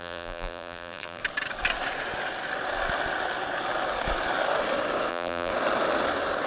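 Skateboard wheels rolling on asphalt: a steady rolling noise that grows louder about two and a half seconds in, with a few sharp clicks around one to one and a half seconds in.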